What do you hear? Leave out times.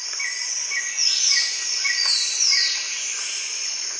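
Nature ambience of birds chirping and calling over a dense, high insect chorus.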